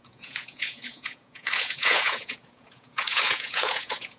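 Hockey trading card pack wrapper being torn open and crinkled by hand, in four bursts of crackling.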